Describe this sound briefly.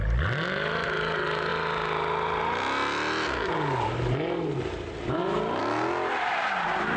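Dodge Challenger's V8 doing donuts.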